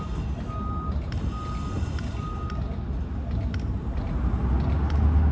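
A vehicle's reversing alarm beeping at one steady pitch, four beeps a little under a second apart, stopping about three seconds in. Under it runs the continuous low rumble of an engine, which grows louder near the end, with a few light knocks.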